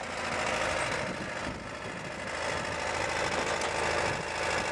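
Kohler Magnum 20 engine of a 1989 Ariens GT20 hydrostatic garden tractor running steadily while the tractor moves slowly, dipping slightly in loudness about one and a half seconds in.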